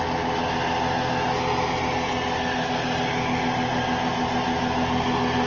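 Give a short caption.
No-till seeder machine and the engine driving it running steadily, a constant-pitch mechanical drone with no change in speed.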